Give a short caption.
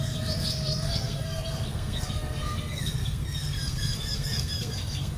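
Birds chirping and singing, with short repeated notes, trills and rising whistles, over a steady low background rumble.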